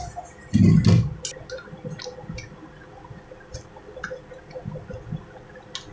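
Knocks and clicks of a clothes iron's plastic handle and body being handled on a wooden workbench, with the loudest knock about half a second in and a few more clicks near the end.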